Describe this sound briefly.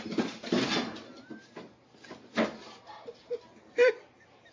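A pug sliding and bumping down a flight of wooden stairs.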